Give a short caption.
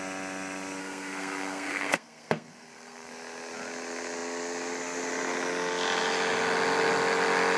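Heater Basehit pitching machine's electric motor and throwing wheel whirring steadily.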